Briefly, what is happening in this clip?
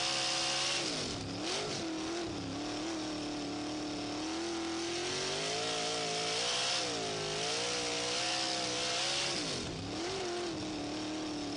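Race car engine running hard, heard from the cockpit.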